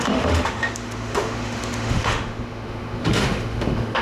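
Pieces of scrap metal knocking and clanking as they are handled and set down, a few separate knocks with the loudest about three seconds in, over a low steady hum.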